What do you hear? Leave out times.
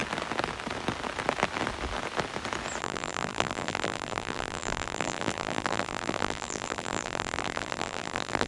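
Rain falling steadily, a dense even patter of drops.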